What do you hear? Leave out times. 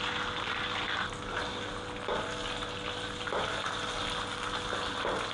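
An egg frying in hot oil in a wok, sizzling steadily, with a metal spatula striking the wok several times, each strike ringing briefly.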